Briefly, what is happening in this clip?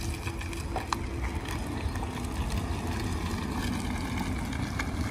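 A Lexus CT 200h hybrid hatchback drives slowly toward and past.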